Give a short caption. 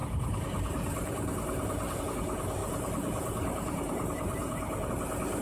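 Engine idling steadily, with an even low hum.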